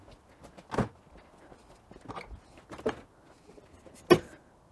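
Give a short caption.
Scattered clicks and clunks of a Lomax kit car's fibreglass bonnet being unlatched and lifted.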